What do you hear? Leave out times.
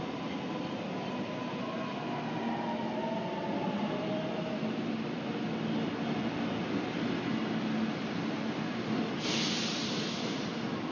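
Electric commuter subway train running along the platform: a steady rumble of wheels on rail.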